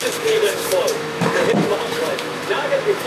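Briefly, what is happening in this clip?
Trading cards and plastic top-loaders handled on a table, making scattered sharp clicks and taps.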